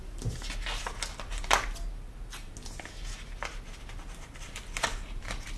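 Paper stickers being handled: small pennant stickers peeled off a sticker sheet and pressed onto a planner page. The result is light, irregular paper rustles and taps, the sharpest a little over one and a half seconds in.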